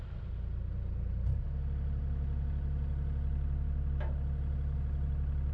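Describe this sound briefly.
Kubota KX040-4 mini excavator's diesel engine running while it handles a load on its forks.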